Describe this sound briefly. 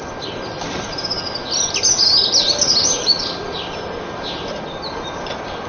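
Small songbirds singing and chirping.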